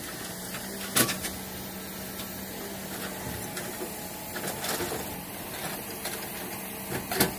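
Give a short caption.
Tata Hitachi excavator's diesel engine running steadily.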